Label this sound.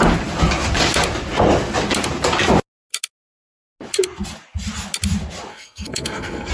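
clock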